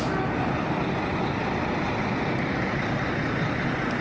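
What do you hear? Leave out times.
Loud, steady city traffic noise.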